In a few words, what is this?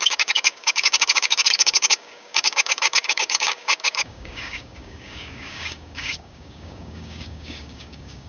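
file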